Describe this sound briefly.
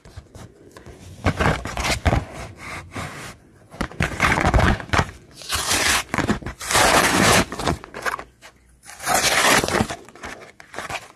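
Cardboard and plastic blister packaging of a die-cast toy car being torn open by hand.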